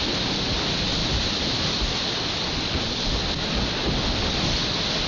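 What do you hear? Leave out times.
Whitewater rapids of a fast alpine river rushing loud and steady around a kayak, heard close to the water with splashes hitting the camera, and a low rumble running under the hiss of the churning water.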